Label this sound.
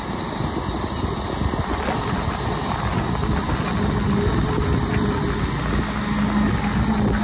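excavator engine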